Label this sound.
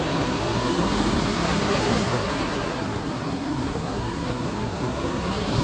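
ocean surf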